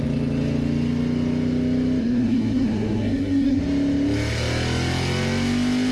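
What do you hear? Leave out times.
Greenwood Corvette race car's V8 engine at racing speed, heard from inside the cockpit. The engine note climbs slowly.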